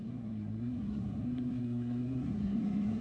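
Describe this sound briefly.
Sports car engines accelerating one after another, with cuts between them.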